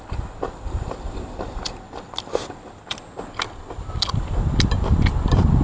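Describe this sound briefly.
Close-up chewing and mouth sounds of a man eating boiled pork and rice, with many small wet clicks and soft low thumps.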